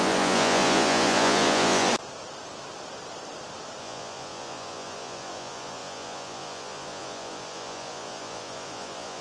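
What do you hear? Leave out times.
Mountain stream cascading over rocks, a steady rush of water.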